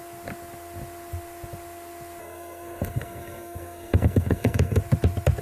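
Typing on a computer keyboard: a quick burst of a dozen or so keystrokes about four seconds in, after a few scattered clicks, over a steady hum.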